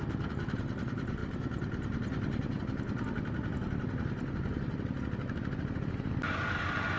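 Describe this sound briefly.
Single-cylinder diesel engines of two-wheel walking tractors (power tillers) running steadily under load as they haul trailers through deep mud.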